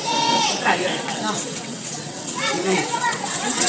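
People's voices calling and shouting, with a high, drawn-out call about half a second in and more calls around three seconds in.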